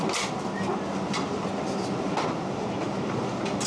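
Inside a cable ship's bridge rolling heavily in a storm: a steady hum and rush under several irregular knocks and rattles, the loudest about a third of a second in and just past halfway. The knocks come from fittings and loose gear shifting as the ship rolls.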